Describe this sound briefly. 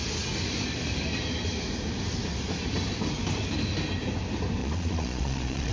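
CSX freight train passing.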